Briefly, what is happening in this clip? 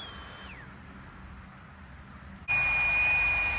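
Electric air pump inflating an inflatable swimming pool.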